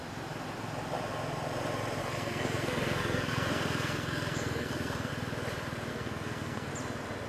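Engine noise of a passing motor vehicle, a steady rumble that swells to a peak two and a half to three and a half seconds in and then fades away.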